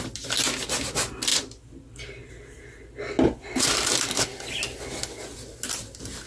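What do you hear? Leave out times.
Lint-free cotton cloth rubbing cold wax medium into a watercolour painting on a wooden cradle board: irregular soft rubbing strokes of cloth on waxed paper.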